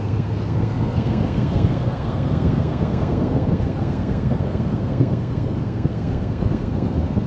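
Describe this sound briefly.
Motorcycle running along a road, engine note with wind and road noise, the pitch shifting with the throttle.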